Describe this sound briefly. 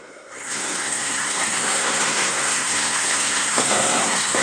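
Tri-ang model train running on its track: the small electric motor and metal wheels make a steady whirring run, broken by quieter stretches of separate clicks as the wheels pass rail joints and points. Two long spells of steady running.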